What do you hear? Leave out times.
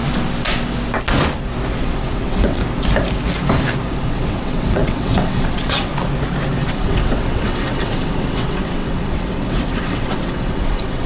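Kitchen knife slicing raw beef on a plastic cutting board, with irregular sharp taps as the blade meets the board, over a steady low hum.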